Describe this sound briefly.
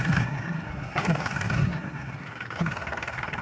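Sonalika DI 740 III tractor's diesel engine running while the tractor is stuck in soft soil, its pitch rising and falling as it is revved. About eight sharp knocks break in along the way.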